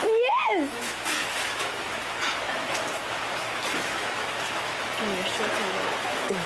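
Steady rain falling and splashing on a paved patio, with a haze of many small drops and drips. A high-pitched voice sounds briefly about half a second to half a second in, and short vocal sounds return near the end.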